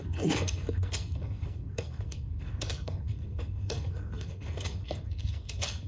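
Two small dogs play-wrestling on a hard floor: scuffling, with repeated clicks and scrapes of claws on the floor. There is one louder, sharp sound about half a second in.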